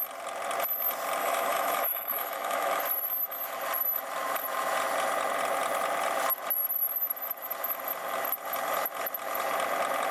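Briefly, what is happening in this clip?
Metal lathe running with a steady whine of several tones while a lathe tool on a hand-swung ball-turning attachment cuts a metal blank into a sphere, with uneven cutting noise over the whine. This is the finishing pass on a blank that was roughed out beforehand.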